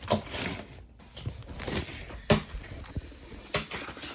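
Paper instruction sheet being handled and pressed flat on a table: rustling with three light knocks.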